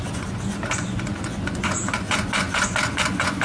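Marker scribbling on the wooden limb of a crepe myrtle bow, marking where wood is to come off: a quick run of short scratchy strokes, about five a second, starting about halfway through and growing louder.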